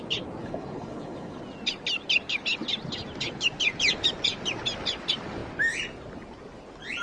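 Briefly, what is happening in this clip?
Small caged parrots chattering.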